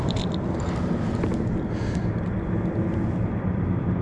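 Steady low drone of a distant engine.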